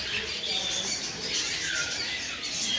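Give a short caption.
A flock of small caged birds chirping and chattering all at once, a dense jumble of short up-and-down calls.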